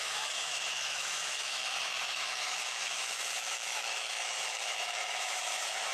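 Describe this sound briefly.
John Deere farm stock tractor's diesel engine running flat out under heavy load while pulling a weight-transfer sled, a loud, steady, rasping roar with a faint low drone underneath.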